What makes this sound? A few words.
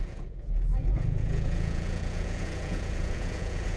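car engine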